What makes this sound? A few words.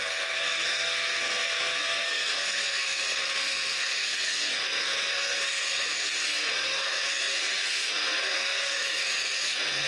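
angle grinder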